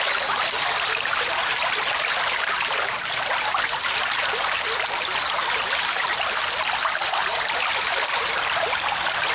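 Stream water running and splashing over rocks: a steady rushing with many small splashes and trickles.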